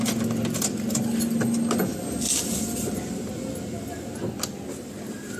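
Car keys clinking and small sharp clicks as the ignition and the inside door handle of a car are worked. A steady low hum cuts off about one and a half seconds in, followed by a sharp click, the loudest sound.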